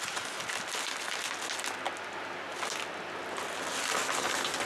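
Padded mailer envelope crinkling and tearing as it is pulled open by hand: a run of quick, irregular crackles and rustles.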